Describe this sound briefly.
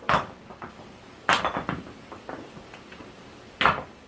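Stones knocking against stones as rocks are set down and stacked by hand.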